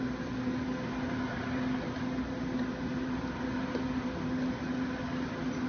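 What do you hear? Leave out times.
Steady machine hum: a constant low tone over a faint even hiss.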